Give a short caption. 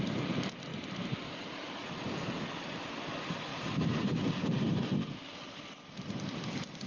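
Wind rushing over the microphone and wheels rolling on asphalt during a fast downhill ride.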